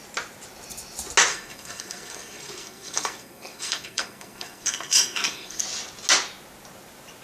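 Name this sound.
cat claws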